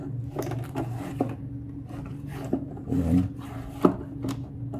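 Handling of cables and plastic connectors inside the open metal case of an SLE 5000 infant ventilator: rubbing and scraping with scattered small clicks and knocks, the sharpest about four seconds in. A steady low hum runs underneath.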